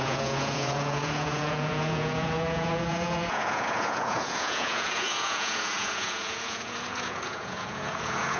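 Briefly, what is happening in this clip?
BMW E46 Compact rally car driven hard: the engine revs rise and fall over and over as it accelerates, shifts and brakes for corners, over a steady hiss of tyres throwing spray on wet tarmac.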